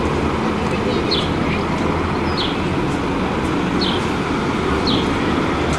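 Diesel engines of double-decker buses running as they move slowly, a steady low rumble mixed with traffic noise. A short, high, falling chirp repeats about once a second throughout.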